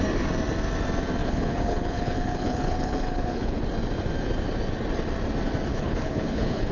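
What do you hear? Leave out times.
CFMoto X8 ATV running under way, its engine note under a steady, loud rushing noise from the ride.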